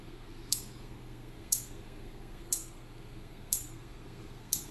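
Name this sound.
relay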